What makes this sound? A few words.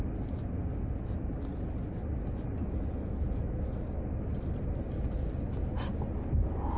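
lighter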